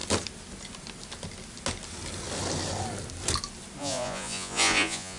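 Large cardboard projector box being handled and opened: several sharp knocks and taps on the cardboard, with scraping and rustling between them.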